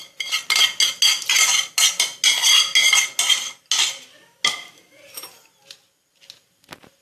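Metal spoon clanking and scraping against the inside of an aluminium saucepan, several ringing strikes a second for about four seconds, as thick boiled flaxseed gel is scraped out into a strainer. One more loud clank follows, then only faint taps of the spoon in the strainer.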